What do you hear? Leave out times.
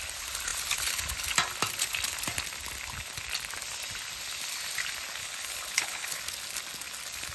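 Two eggs sizzling on a hot Blackstone steel flat-top griddle. Later on come two loud bouts of rapid scraping and chopping as metal spatulas work the eggs against the steel top to scramble them.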